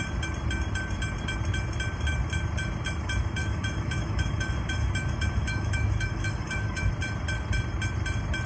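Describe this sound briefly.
Level crossing warning bells ringing with rapid, even strikes while the crossing is activated, over road traffic.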